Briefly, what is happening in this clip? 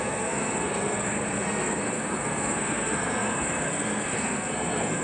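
Steady loud roar of fluid being pumped under pressure through a circulation sub's bypass valve on a test rig, with a thin high whine over it throughout.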